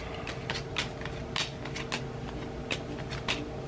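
Tarot cards being drawn and laid down on a wooden table: a run of light, irregular clicks and card snaps, one sharper snap a little past the middle, over a faint steady hum.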